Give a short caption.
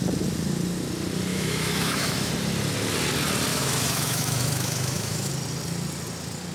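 Street traffic of motorcycles and cars driving past close by, one after another, engines running over a steady drone. The passes swell and fade.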